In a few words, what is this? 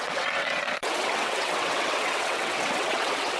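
stream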